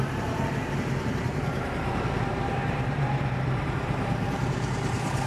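Steady background din of a large, crowded exhibition hall: a constant low drone with indistinct crowd chatter.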